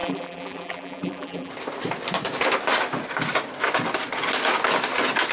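Stiff drafting-vellum pieces crackling and rustling as hands handle and fit them together; faint at first, then a run of quick crinkles from about two seconds in.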